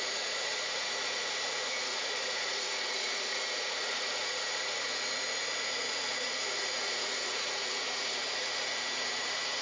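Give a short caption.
Dumore belt-driven toolpost grinder running at steady high speed, a steady high-pitched whine over a dense hiss, as its abrasive wheel is trued against a diamond dresser nib.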